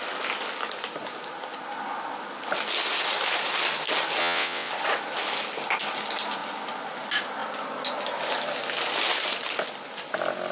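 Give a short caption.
Handling noise.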